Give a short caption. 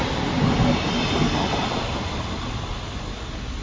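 Stadler GTW electric multiple unit (Thurbo RABe 526) rolling close past the platform as it comes in to stop, with wheel-on-rail rumble and a faint high whine.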